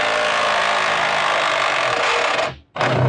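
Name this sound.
power tool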